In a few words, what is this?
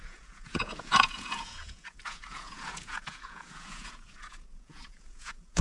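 impacts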